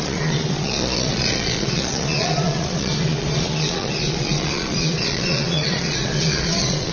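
Felt-tip marker squeaking on a whiteboard in quick repeated strokes as coil loops and lines are drawn, over a steady low hum.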